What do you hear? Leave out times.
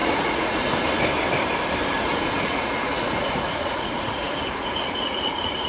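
An old VR Sm-series electric commuter train running along the tracks and drawing away, its wheels rumbling and rattling over the rails.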